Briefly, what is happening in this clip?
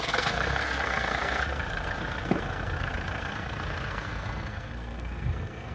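Motorhome engine running, a steady low rumble with road or engine noise, starting suddenly.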